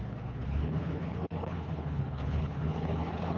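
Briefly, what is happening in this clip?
Heavy diesel engines of a Hino 500 FM260JD dump truck and a crawler bulldozer running, as the truck's tipper bed lifts to dump its coal.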